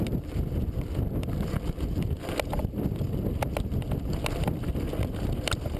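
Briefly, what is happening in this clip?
Mountain bike riding fast down a dirt trail, heard from a handlebar-mounted camera: a continuous rumble of tyres and wind on the microphone, with frequent rattles and knocks from the bike over bumps.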